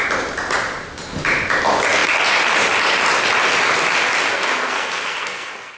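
Audience applauding in a concert hall. It starts as scattered claps, swells into full, dense applause about one and a half seconds in, and cuts off abruptly near the end.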